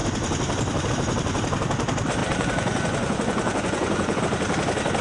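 CH-47 Chinook tandem-rotor helicopter hovering close overhead: loud, steady rotor noise with a rapid, even beat from the blades.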